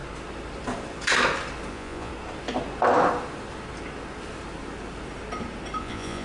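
Pruning shears and pussy willow branches handled at a marble countertop. There are two sharp clacks about a second and a half apart, the second louder, each with a faint tick just before it.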